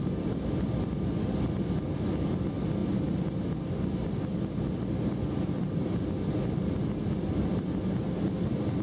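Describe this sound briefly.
Steady cabin noise inside an Embraer E175 jetliner in flight: a low, even rush of airflow over the fuselage and the hum of its General Electric CF34 turbofans, with a faint steady tone running through it.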